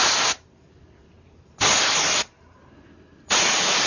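Aerosol can of L'Oréal Paris Root Cover Up temporary root colour spraying onto hair in three short hissing bursts, the first the briefest, with silent pauses between. The spray comes out cold.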